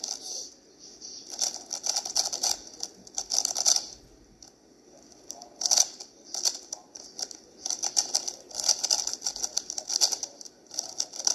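Stickerless 3x3 speed cube's plastic layers being turned fast by hand: runs of rapid clicking and rattling, broken by short pauses.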